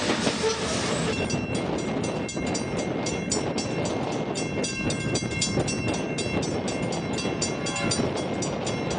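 Union Pacific freight train of covered hopper cars rolling past at close range, a steady rumble of wheels on rail. From about a second in, a rapid regular clicking, about three a second, with faint ringing tones runs over the rumble.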